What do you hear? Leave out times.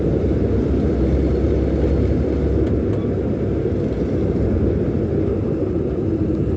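A car driving along a road, heard from inside the cabin: a steady rumble of engine and tyre noise.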